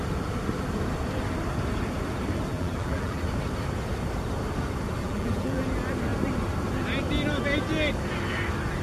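Steady low outdoor rumble, then from about five and a half seconds in, raised voices calling out in quick, rising and falling bursts.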